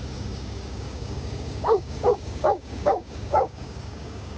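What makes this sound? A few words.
dog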